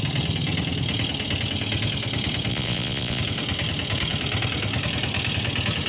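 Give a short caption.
Auto rickshaw's small engine running steadily with a rapid, even chugging as the three-wheeler drives slowly.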